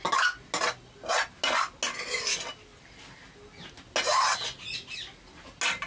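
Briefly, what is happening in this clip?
Metal ladle scraping and clinking against a metal pot while stirring a liquid curry, in short irregular strokes that come in quick runs with brief pauses between.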